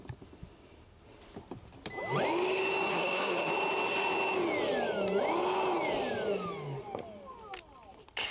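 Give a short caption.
Milwaukee M18 cordless drill with a 3 mm pilot bit drilling pilot holes into a boat deck for a cleat, in two bursts.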